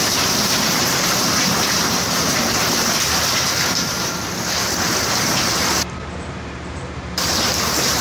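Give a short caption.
Rain falling steadily, a continuous hiss.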